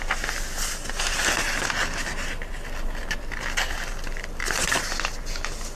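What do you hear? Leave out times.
Paper rustling and crinkling as sheets of printed paper and an envelope are handled, folded and pressed flat by hand, in irregular soft swishes and rubs.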